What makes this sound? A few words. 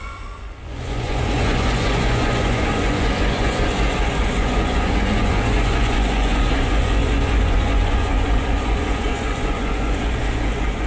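diesel locomotive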